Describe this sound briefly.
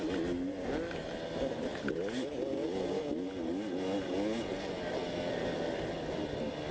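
Dirt bike engine running hard off-road, revving up and down over and over, with a few sharp knocks in between.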